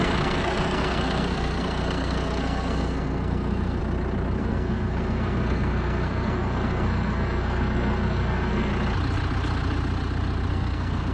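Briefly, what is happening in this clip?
A John Deere tractor's engine idling steadily close by, a constant low hum.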